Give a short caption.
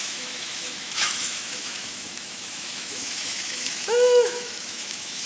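Vegetable pancake batter sizzling on a hot electric griddle while a wooden spatula scrapes across the plate, cutting and lifting the pancake.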